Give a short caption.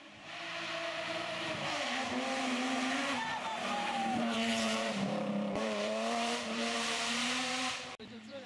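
A small rally car's engine revving hard through bends, its note repeatedly climbing and falling as it brakes, shifts down and pulls away again.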